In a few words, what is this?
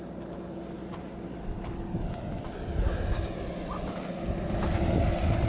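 wind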